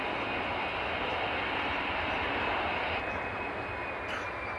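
Airbus A340-300's four CFM56 jet engines at approach power as it passes overhead on final with gear down: a steady jet rumble with a faint high whine that slides slightly lower in pitch.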